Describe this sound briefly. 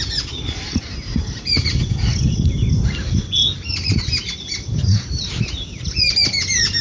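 Jungle babblers calling.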